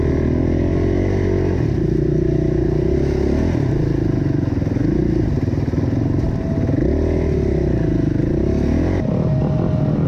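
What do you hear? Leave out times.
KTM EXC-F four-stroke single-cylinder dirt bike engine revving up and down as it is ridden through deep trail mud, its pitch rising and falling again and again with the throttle.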